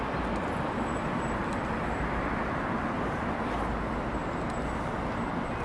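Steady street traffic noise: a continuous even rumble of vehicles, with a few faint ticks.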